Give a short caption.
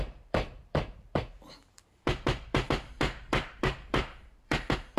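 Ferrum Forge Stinger titanium button-lock folding knife being spine-whacked.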